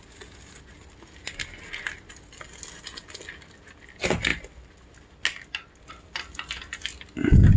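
Dry sphagnum moss and orchid leaves rustling and scraping against a bark-covered pot as the root ball is worked loose by hand, with scattered small clicks. Near the end a loud, low rumbling handling noise lasts about a second as the moss root ball comes out of the pot.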